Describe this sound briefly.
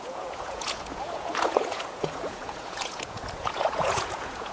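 Kayak paddles dipping and pulling through calm water.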